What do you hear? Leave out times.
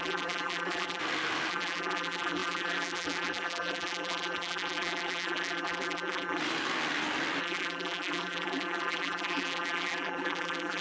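Several motocross bikes racing on a dirt track: many off-road motorcycle engines revving at once, blending into one loud, steady sound.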